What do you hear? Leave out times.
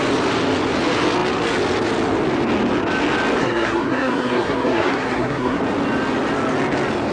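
Winged sprint car engines running as the cars circle a dirt oval. The combined engine sound is steady and loud, swelling and easing a little as cars pass.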